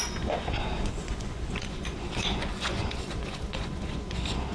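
Irregular clicks and small knocks as a spade bit is taken from a plastic bit case and fitted into a cordless drill's keyless chuck, which is twisted tight with ratcheting clicks.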